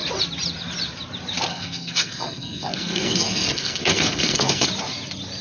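Domestic hens clucking, with faint high chirping and a cluster of sharp knocks and rattles about three and a half seconds in.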